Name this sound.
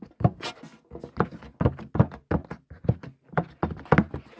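pop-it fidget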